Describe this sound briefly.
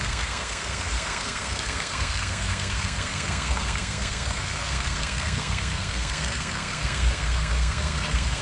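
Water running over a small concrete irrigation weir and down a shallow rocky river, a steady rushing hiss.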